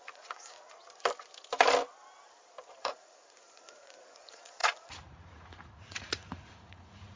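A few sharp knocks and thumps, the loudest a clatter about one and a half seconds in, as a plastic sit-on-top kayak is handled and loaded onto a car roof.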